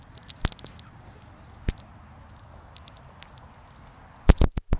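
Scattered sharp clicks and knocks, with a louder cluster near the end and a brief cut-out of all sound just after it.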